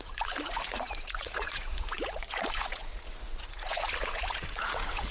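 Hooked brook trout thrashing and splashing at the water's surface as it is played in, a run of irregular splashes and sloshes.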